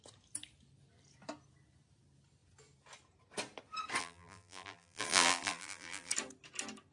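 Metal clanking and rattling from an old, rusty hand pallet truck being handled. A few sharp separate clinks come first, then a busier run of clatter starts about three seconds in and is loudest about five seconds in.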